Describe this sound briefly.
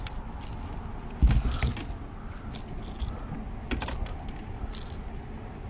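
Landing net with a caught fish lifted out of the water onto a kayak.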